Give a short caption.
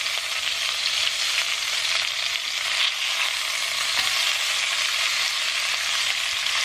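Chicken pieces sizzling as they fry in oil in a pan, with a spatula stirring and turning them.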